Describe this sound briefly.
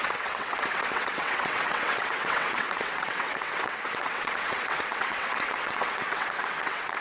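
Concert audience applauding: dense, steady clapping from many hands.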